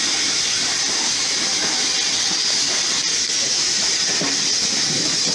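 Heritage railway train moving slowly along the track, with a steady high hiss that grows louder near the end and a few faint clicks and knocks from the wheels on the rails.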